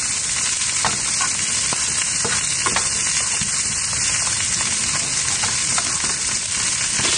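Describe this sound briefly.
Food sizzling as it fries.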